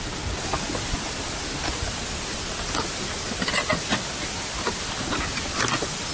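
Cardboard box being opened by hand: a few sharp clicks and scrapes as the lid's tabs are pulled free and the lid is worked open, ending in a short rustle, over a steady hiss that drops a little about two and a half seconds in.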